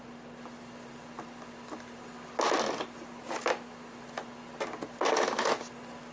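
Wand presentation box being handled on a glass-topped table: two louder knocks and rattles of the box and its lid, about three and five seconds in, with a few light taps in between.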